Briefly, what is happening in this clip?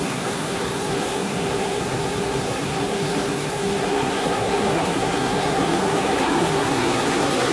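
F-16 Fighting Falcon jet engines running on the ground, a loud steady rush with a high whine, kept turning while the jets are serviced in a hot pit. The tone and level shift abruptly several times as the shots change.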